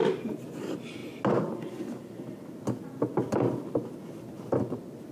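Kitchenware clattering: a handful of separate knocks and clinks, the loudest a sharp one about one and a half seconds in, with a quick run of taps around four seconds.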